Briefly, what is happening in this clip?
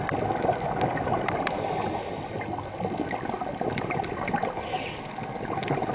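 Muffled underwater sound through a GoPro's waterproof housing: a diver's exhaled air bubbles gurgling in swelling bursts, with scattered sharp clicks.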